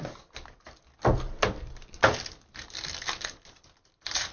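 Foil trading-card packs and their cardboard box handled and opened by hand: irregular crinkling, rustling and tearing, with a few sharper crackles.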